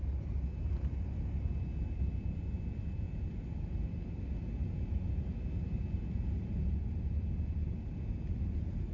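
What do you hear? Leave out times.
Jet airliner taking off, heard from inside the cabin: a steady, loud low rumble of the engines at takeoff power and the wheels rolling on the runway, carrying on into the climb after liftoff. A faint, steady high whine runs through it.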